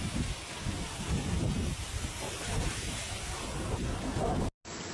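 Heavy typhoon rain pouring onto a flooded street: a steady hiss, with wind buffeting the microphone in low rumbles. The sound breaks off for a moment near the end and a similar rain hiss resumes.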